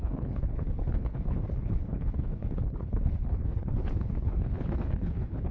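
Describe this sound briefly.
Strong wind buffeting the microphone, a loud steady rumble, over the wash of a choppy sea.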